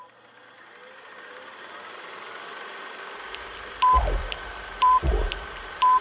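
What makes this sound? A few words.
countdown beeps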